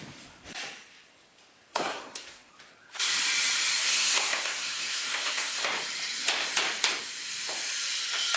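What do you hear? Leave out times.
A hammer tapping laminate flooring planks to knock their joints together, in quick runs of sharp taps, over a steady hiss that lasts for long stretches.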